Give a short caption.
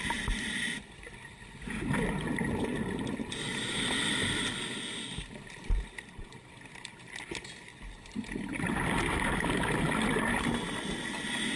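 Scuba diver breathing underwater through a regulator.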